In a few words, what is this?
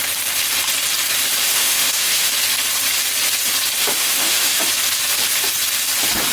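frying pan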